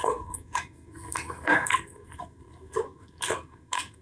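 Close-miked eating sounds: a man chewing fried chicken and licking his fingers, with wet mouth noises and smacks coming as a string of short separate sounds, the loudest a little under two seconds in.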